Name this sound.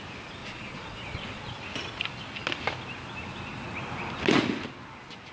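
wiffle ball bat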